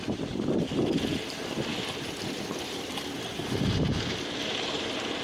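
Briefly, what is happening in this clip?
Wind buffeting the microphone in irregular gusts.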